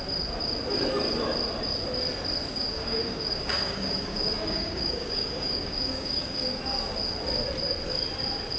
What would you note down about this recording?
a cricket got inside one of the airport halls. passengers waiting for their luggage.